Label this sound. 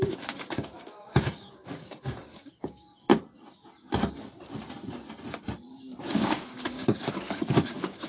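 pigeon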